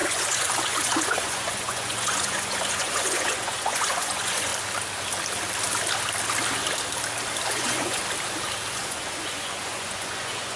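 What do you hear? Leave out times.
Shallow stream rushing over riffles.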